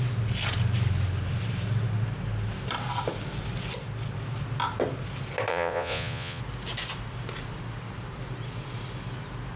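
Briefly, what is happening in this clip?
Freshly restored Japanese steel scissors made in 1983 snipping through paper as a test cut: a scatter of sharp snips and metal clicks of the blades.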